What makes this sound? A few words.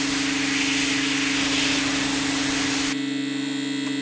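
airbrush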